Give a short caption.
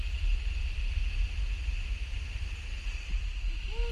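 Jungle ambience: a steady high insect drone over low wind rumble on the microphone.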